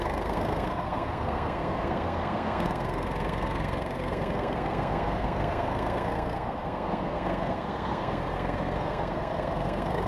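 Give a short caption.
Go-kart engine running hard on track, its pitch rising and falling with the throttle through the corners.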